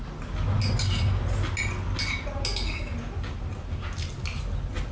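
Metal spoon clinking and scraping against a plate as food is scooped, with a cluster of sharp clicks and brief ringing between about one and three seconds in, over a low steady hum.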